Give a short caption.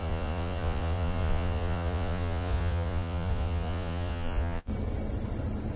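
Steady helicopter engine and rotor noise heard from on board.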